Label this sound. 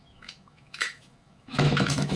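plastic parts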